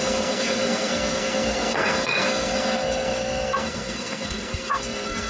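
Electric cotton candy machine running with a steady motor hum as spun sugar is wound onto a stick. Two sharp metallic clinks come about two seconds in, with a couple of lighter ticks later.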